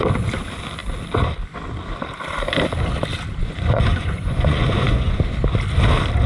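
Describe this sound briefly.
Kayak paddle strokes: repeated splashes and water dripping off the blade beside a sea kayak's hull, with wind rumbling on the microphone.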